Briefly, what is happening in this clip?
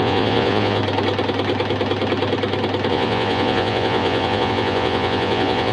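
Usha Queen Stitch sewing machine stitching a picot hem along a fabric edge, its motor humming under a fast, even needle rhythm.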